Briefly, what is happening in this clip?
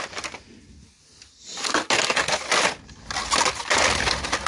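Hot Wheels blister-pack cards being rifled through by hand in a wire bin: plastic blisters and cardboard backings rustling, crinkling and clicking against each other in irregular spells, with short pauses between.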